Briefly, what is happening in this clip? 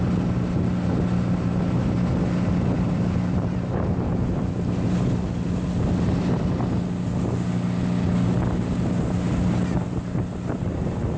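Motor of a rigid inflatable boat under way, running with a steady low drone, with wind buffeting the microphone and water rushing and splashing past the hull.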